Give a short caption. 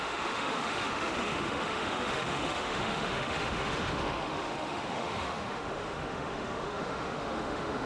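Ocean surf washing and churning over a rock ledge.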